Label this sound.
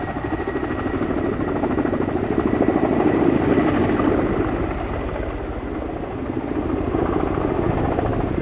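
helicopter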